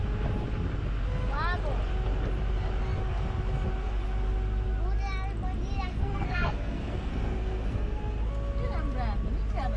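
A car on the move, with a steady low engine and road rumble, and people's voices heard over it now and then.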